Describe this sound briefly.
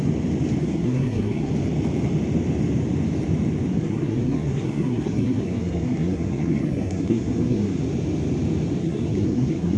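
Steady low roar of jet engines and rushing air inside an Airbus A320 cabin as the airliner climbs out after takeoff.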